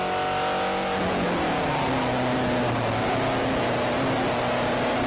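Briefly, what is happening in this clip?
Spec Racer Ford's 1.9 L Ford four-cylinder engine at race pace, heard from the cockpit: the engine note climbs in each gear and drops at each upshift.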